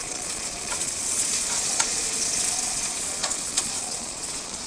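Diced food sizzling gently in fat in a stainless steel sauté pan while it is stirred with a spoon and fork, with a few clicks of the utensils against the pan.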